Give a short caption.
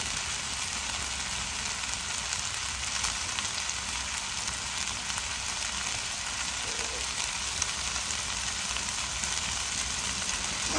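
Food sizzling in a frying pan over a campfire: a steady frying hiss with small scattered crackles.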